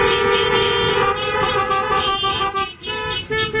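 Car horns honking together in one long blast of nearly three seconds, then a couple of shorter honks.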